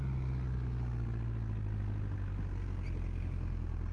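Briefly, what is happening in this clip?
A Mahindra tractor's diesel engine running under load as it hauls a trolley through flooded mud, with water splashing around the wheels.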